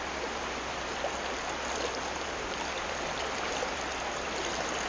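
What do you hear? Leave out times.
Creek water flowing steadily, an even rush of current with no other sound standing out.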